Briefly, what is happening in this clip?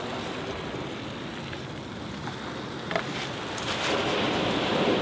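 Beef burger sizzling in an oiled frying pan on a wood-burning stove.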